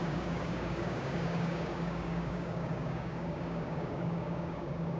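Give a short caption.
Bombardier Toronto Rocket subway train at a platform, its equipment giving a steady low hum over a broad rumble.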